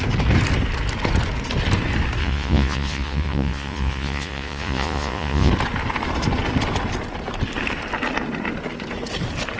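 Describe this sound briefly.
Mountain bike riding fast down a rough trail: wind buffeting the microphone under a constant crackle of tyres on the trail surface and the bike rattling over bumps.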